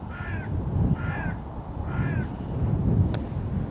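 A bird calls three times, each call short and about a second apart, over a low rumble. About three seconds in, a putter taps a golf ball with a single sharp click.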